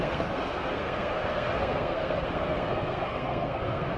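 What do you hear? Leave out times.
Steam train with passenger coaches passing.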